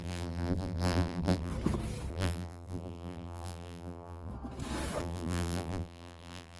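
Scissors cutting the packing tape on a cardboard carton, then the cardboard flaps pulled open and plastic packets of instant noodles rustling, with scattered clicks and knocks.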